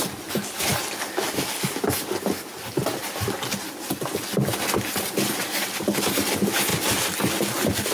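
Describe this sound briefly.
A litter of American Bully puppies jostling together: scuffling, scratching and rustling on plastic-backed puppy pads, with small puppy whimpers.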